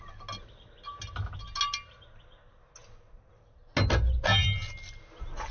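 Metal clinks and clanks as the sheet-metal end cover is worked off a water booster pump's electric motor: light ticks and short ringing clinks at first, then a few louder knocks with a ringing clank about three and a half seconds in.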